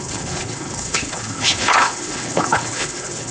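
Thin plastic bag crinkling and rustling as hands move pieces of honeycomb inside it, in a few short sharp crackles, the loudest about halfway through.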